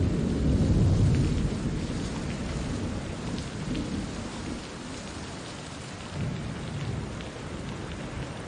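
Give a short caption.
Steady rain with thunder rolling several times.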